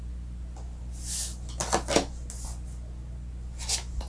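Oracle cards being handled: a soft slide of card against card about a second in, then a few light flicks and taps of cards, over a faint steady hum.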